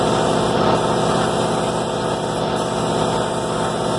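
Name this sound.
air compressor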